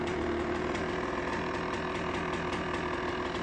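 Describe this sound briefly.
Kawasaki KXT 250 Tecate three-wheeler's liquid-cooled two-stroke single-cylinder engine idling steadily.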